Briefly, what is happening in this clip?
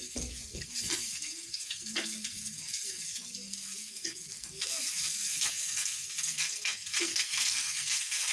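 Smokies and sausages sizzling as they fry in hot oil in a frying pan, a steady hiss with many small crackles.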